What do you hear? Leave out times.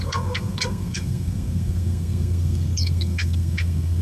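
Japanese bush warbler giving its sharp, clicking winter 'chat' call notes in quick groups of several, with a few thin high calls of Japanese white-eyes. A low steady hum runs underneath.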